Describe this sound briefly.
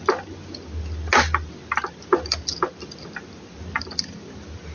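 Scattered small clicks and taps from handling the plastic parts of a Plarail toy train during disassembly, irregular.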